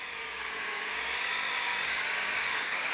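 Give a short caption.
Electric drill boring a hole through a metal flat-bar bracket clamped in a vise. After a click it runs as a steady motor whine.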